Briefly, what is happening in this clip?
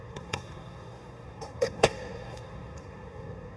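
Small gilded metal altar vessels clinking and tapping as they are handled and set down on the altar while they are cleared after Communion. There are about eight separate light clicks with brief ringing.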